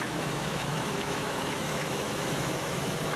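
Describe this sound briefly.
Iveco Stralis truck's diesel engine running steadily at low revs as the tractor unit moves slowly.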